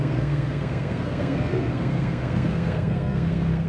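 Steady drone of industrial overlock sewing machine motors running. The hum steps up slightly in pitch about two and a half seconds in.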